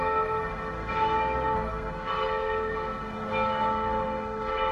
Brussels, Altitude 100, the bells.
PCM D50 internal mics.